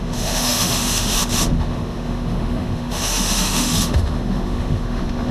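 Two bursts of a rasping, ratchety buzz, about a second and a second and a half long, from a fishing reel's drag giving line under a fish's pull, over the steady hum of the boat's engine.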